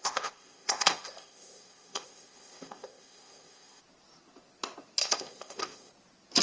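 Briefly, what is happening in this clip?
Sears Kenmore 1050 sewing machine running steadily at speed while stitching.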